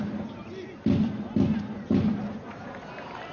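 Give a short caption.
Live sound from a football match.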